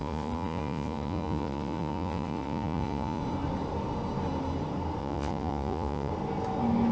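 Tram running along its tracks: a steady rumble of wheels on rail under a low hum with a few held tones. There is a single sharp click about five seconds in, and a louder low hum comes in about six and a half seconds in.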